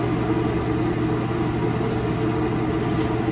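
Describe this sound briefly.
A steady low mechanical hum, with a few faint swishes of a hairbrush being pulled through dry hair.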